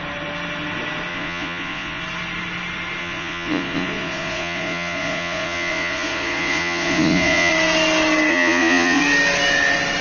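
Electric radio-controlled Cessna model's motor and propeller whining as it flies past, growing louder to a peak about eight seconds in, with the pitch dropping as it goes by.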